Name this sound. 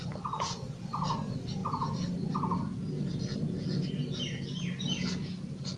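bird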